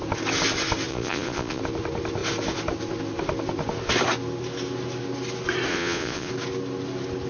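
A sheet of paper being slid and handled on a cardboard-covered bench, a soft rustling with a few light knocks, the loudest about four seconds in. A faint steady hum sits underneath.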